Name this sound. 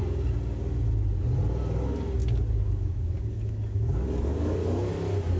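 truck engine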